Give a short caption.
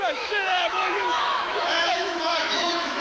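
A man speaking into a handheld microphone over the arena's public-address system, with a murmuring crowd under it.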